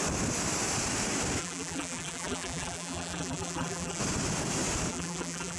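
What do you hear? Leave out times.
Heavy storm surf breaking and washing up the beach without a pause, with wind buffeting the microphone.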